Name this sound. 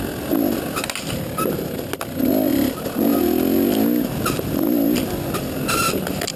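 motorcycle engine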